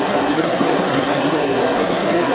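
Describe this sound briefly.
Steady road and tyre noise heard inside a car's cabin while driving at motorway speed.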